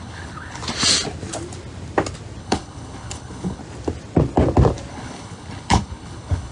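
Trading cards in hard plastic holders being handled and set down on a table: a soft sliding swish about half a second in, then scattered clicks and taps, loudest a quick run of three knocks midway.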